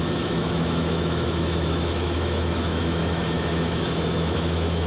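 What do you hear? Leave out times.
Toro Groundsmaster 7210 zero-turn ride-on mower's diesel engine running.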